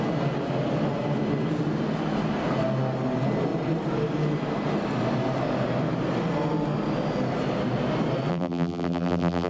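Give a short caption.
Steady, loud din of a busy exhibition hall: a dense, even rumble of crowd and machinery with faint steady tones in it and no single event standing out.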